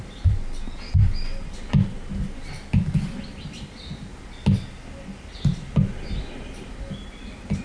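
Stylus tapping on a tablet's glass screen: about a dozen irregular taps and knocks, some with a dull low thump.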